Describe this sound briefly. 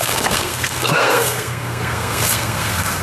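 A disc golf drive thrown in an open field, heard over steady outdoor noise with a low hum.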